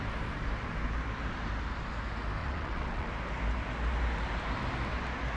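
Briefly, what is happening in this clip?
City street traffic.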